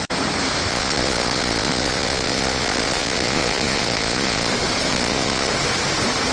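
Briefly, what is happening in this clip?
Small waves breaking and washing up on a sandy shore, a steady rush of surf.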